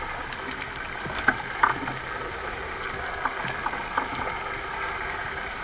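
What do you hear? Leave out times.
Underwater sound picked up through a camera housing: a steady drone and hiss with a faintly wavering pitch, broken by scattered sharp clicks at irregular intervals.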